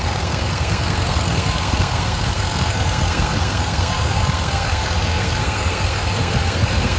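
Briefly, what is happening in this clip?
6.6-litre LML Duramax turbo-diesel V8, emissions-deleted and fitted with a cold air intake, idling steadily, heard close up in the open engine bay.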